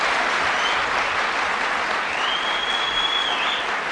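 Audience applauding steadily, with a held whistle from someone in the crowd about two seconds in.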